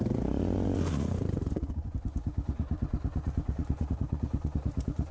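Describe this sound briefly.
Enduro motorcycle engine revved hard in repeated surges under load.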